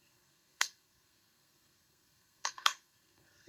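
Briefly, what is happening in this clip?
A handheld hot glue gun being worked: runs of quick ticking from its trigger feed.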